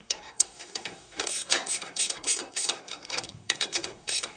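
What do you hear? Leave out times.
Socket ratchet wrench clicking as a nut is run down to tighten a bolt.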